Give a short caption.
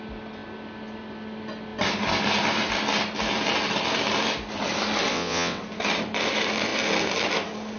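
Electric arc welding on steel plate.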